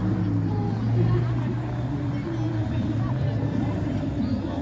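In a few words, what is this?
car engine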